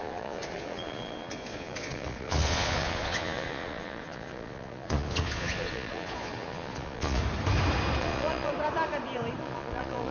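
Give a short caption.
Fencing bout in a large echoing hall: fencers' feet thudding and sliding on the piste and blades clashing.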